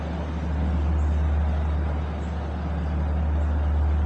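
Steady low hum over a constant background hiss, with faint strokes of a marker on a whiteboard about once a second.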